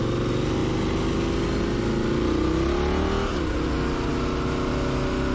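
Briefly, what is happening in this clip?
KTM 890 Duke's parallel-twin engine under way.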